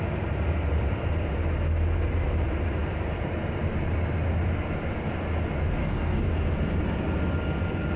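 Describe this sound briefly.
Double-decker bus engine and cabin rumbling steadily as the bus drives along, heard from inside on the upper deck.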